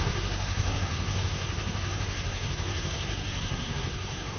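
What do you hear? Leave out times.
Ferrari 95RS compact tractor's 40 hp Lombardini diesel engine running steadily.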